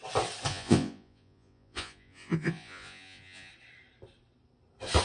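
Brushless-motored 1/24-scale micro RC monster truck driving in short spurts: its motor and gears whir as it accelerates, with a few sharp knocks around one and two seconds in.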